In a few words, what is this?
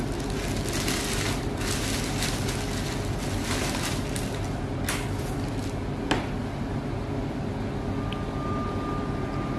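machinery hum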